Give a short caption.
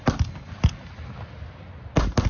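Fireworks finale.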